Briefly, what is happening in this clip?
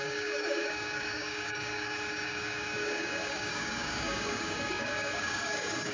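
DIY five-axis CNC router carving XPS foam: the spindle runs with a steady whine over a hiss, while the axis drive motors rise and fall in pitch again and again as the head moves and tilts along the cut.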